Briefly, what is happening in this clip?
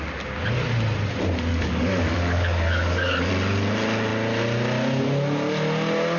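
Rally cars' engines revving hard and rising in pitch, dropping back at each gear change and under braking, over several passes.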